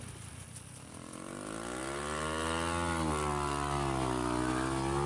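Trail motorcycle engine growing louder from about half a second in as it approaches, its pitch rising and falling with the throttle.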